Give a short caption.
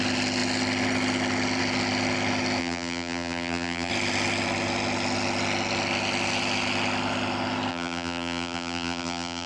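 Rába-Steiger 250 articulated tractor's diesel engine running steadily under load as it pulls a wide seedbed cultivator and seeder.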